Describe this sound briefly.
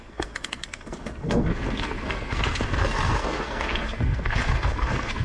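Mountain bike ridden fast down a rocky, rooty forest trail: the tyres crunch over gravel and stones, and the bike rattles and knocks over the bumps, with a low rumble from wind and jolts on the bar-mounted camera.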